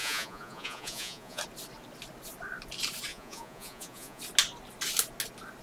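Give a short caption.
Basketball trading cards being slid one at a time off a stack in the hand: faint, irregular rasps and flicks of card stock.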